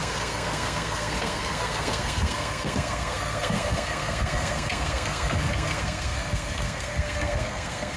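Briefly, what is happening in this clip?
Diesel engine of heavy earthmoving machinery running steadily, with scattered knocks and clanks.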